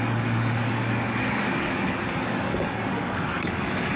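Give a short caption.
Road traffic going past.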